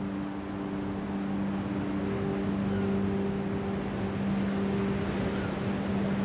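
Surf breaking on a sandy beach: a steady rushing wash of sea noise that builds slightly, with a low held note underneath and a higher note that steps up about one and a half seconds in.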